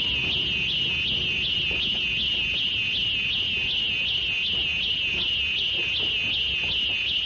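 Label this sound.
alarm tone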